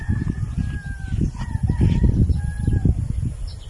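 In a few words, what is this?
rooster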